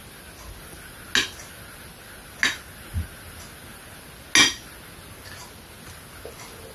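Three sharp taps, a kitchen spatula knocking against a glass baking dish while spreading cream, with a soft low thud between the second and third.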